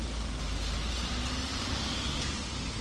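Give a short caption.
Street traffic and vehicle engines on a wet road.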